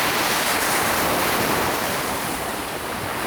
貓公石沙灘, Lieyu Township - At the beach
At the beach, Sound of the waves
Zoom H2n MS +XY
金門縣 (Kinmen), 福建省, Mainland - Taiwan Border, 4 November 2014